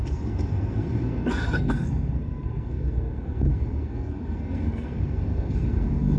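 Low engine rumble of an approaching Bustech ZDI city bus, its engine note growing louder near the end as it draws near. A brief sharp noise sounds about a second in and a short thump about three seconds in.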